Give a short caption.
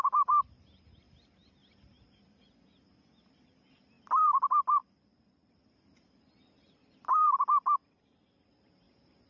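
Zebra dove (perkutut) cooing.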